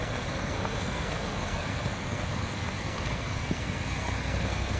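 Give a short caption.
Steady rain falling on a flash-flooded street.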